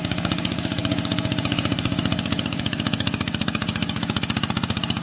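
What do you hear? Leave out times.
Single-cylinder diesel engine of a two-wheel walking tractor running steadily and loud under load as it pulls a disc plough through soil.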